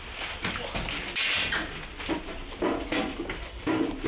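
Knocks, dull thuds and a short rustle of belongings being handled and passed out through a window, with several bumps close together in the last second and a half.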